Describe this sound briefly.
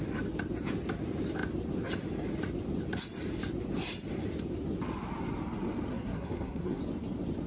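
Steady low mechanical noise of milking-parlour equipment.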